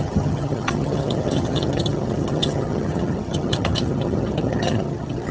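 Small plastic clicks and taps as fingers handle a TOMIX plastic model building and press a loose guardrail piece back onto its base, scattered irregularly.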